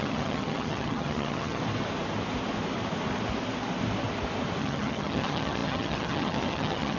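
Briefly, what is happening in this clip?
Steady rush of a small mountain creek cascading over rocks into a pool.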